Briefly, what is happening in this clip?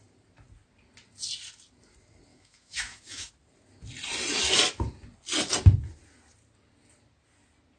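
Membrane being pried up with a knife and torn off a rack of raw pork ribs: several short rips and scrapes.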